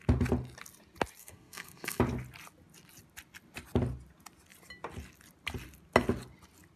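A spoon stirring a heavy, wet fruit dough in a glass mixing bowl: dull knocks and scrapes against the bowl, about five of them, every second or two.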